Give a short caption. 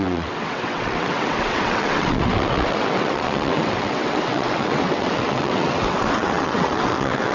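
Steady rushing of fast river rapids, with some wind on the microphone.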